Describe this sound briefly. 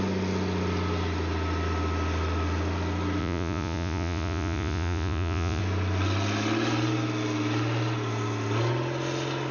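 Six-wheel-drive trial truck's heavy engine working hard.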